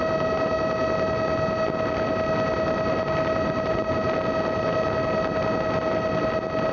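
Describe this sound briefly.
RC blimp's propeller motors heard from the onboard camera, running at a steady high speed with a constant whine, over wind rush on the microphone.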